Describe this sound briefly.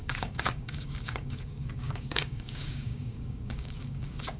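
A tarot deck being shuffled by hand and cards dealt onto a table: a run of sharp card snaps and papery rustles, with a steady low hum underneath.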